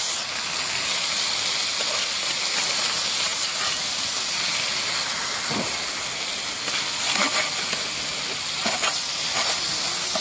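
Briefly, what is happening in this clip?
Bacon rashers sizzling steadily in a frying pan.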